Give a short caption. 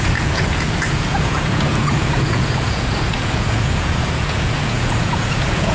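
Water dripping after rain: scattered light ticks over a steady low rumble.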